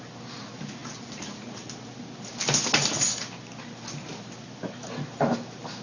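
Two small dogs playing: a short scuffle about two and a half seconds in, with quieter brief dog sounds before and after.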